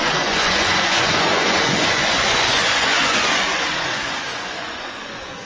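Air being pumped into an inflatable roof-eave ice-dam sleeve as it swells: a loud, steady rush of air that fades away over the second half, with a faint whistle falling in pitch.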